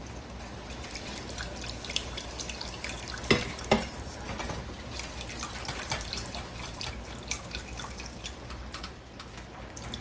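Wire whisk stirring milk into a butter-and-flour roux in a saucepan, making a béchamel: light splashing of the liquid and small clicks of the whisk against the pan, with two sharper knocks about three and three and a half seconds in.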